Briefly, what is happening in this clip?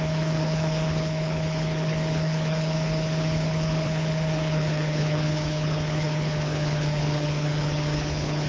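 Onboard sound of a radio-controlled model plane in flight: its motor and propeller drone at a steady pitch over a rush of wind.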